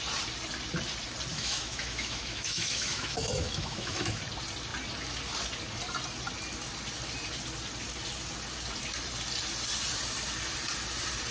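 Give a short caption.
A pot of rice and chicken cooking on the stove, with a steady bubbling hiss as the liquid cooks down.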